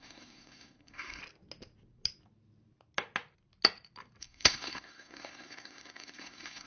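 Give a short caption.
Restocking sounds from several short clips: sharp clicks and clinks of glass jars and plastic scoops, and crinkling packaging.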